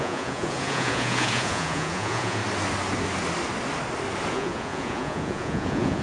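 Choppy surf breaking and wind buffeting the microphone, with the engine of a distant jet ski droning low, its pitch shifting up and down during the first few seconds.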